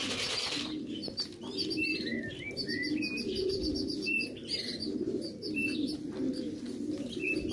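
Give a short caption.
Racing pigeons cooing steadily.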